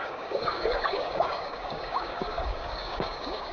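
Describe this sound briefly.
River water trickling and gurgling, with small plops and two sharp clicks.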